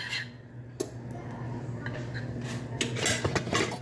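A metal spoon scraping the last of the topping out of a ceramic bowl, then a single click and, near the end, a short run of clinks and clatters of dishes and utensils.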